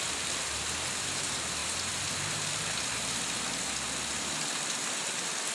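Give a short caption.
Heavy rain pouring steadily, a constant hiss on the road and foliage.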